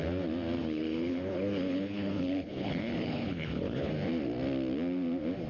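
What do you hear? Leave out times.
KTM MX2 motocross bike's engine under race throttle, heard from the rider's helmet: the revs rise and fall over and over as he opens and shuts the throttle through turns and up a hill.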